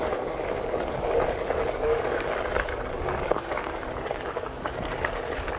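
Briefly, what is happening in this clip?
A Onewheel electric board rolling along a gravel trail: the hub motor's whine wavers with speed over the crunch of the tyre on gravel.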